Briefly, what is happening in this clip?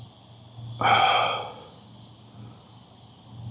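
A person breathing out hard through the mouth while catching his breath after a brisk walk.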